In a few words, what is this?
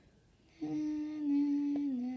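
humming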